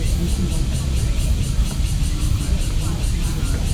HutoushanPark - In the Park
Chat between elderly, Sony PCM D50 + Soundman OKM II